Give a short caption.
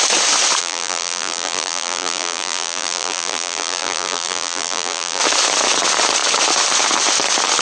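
Steady rain falling: a dense, continuous patter of many drops.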